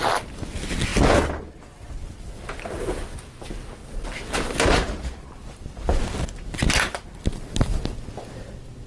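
Tactical gear (a plate carrier, helmet and battle belt) being handled and set down on a workbench mat: several sharp knocks and thuds, the loudest about a second in, with rustling of nylon webbing between them.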